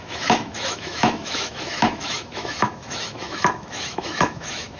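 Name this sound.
chopping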